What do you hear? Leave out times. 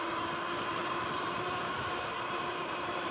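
Sur-Ron X electric dirt bike ridden fast on a dirt trail: a steady high electric drivetrain whine over a continuous rumble of riding noise.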